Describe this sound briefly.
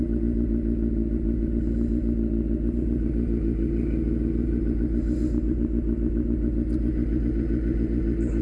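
Turbocharged Suzuki Hayabusa's inline-four engine idling loudly and steadily, with a fast, even pulse.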